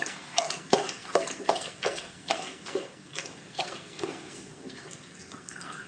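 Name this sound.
dog splashing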